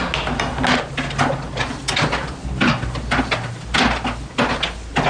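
Power cord of a Kirby Avalir 2 upright vacuum being wrapped onto the cord hooks of its plastic handle: irregular swishes and light taps as the cord slides and knocks against the handle.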